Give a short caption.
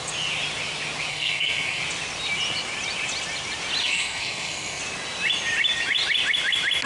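Wild turkey gobbler gobbling several times.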